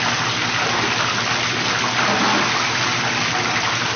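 Battered tempura pieces deep-frying in a commercial fryer: a loud, steady sizzle and crackle of vigorously bubbling oil.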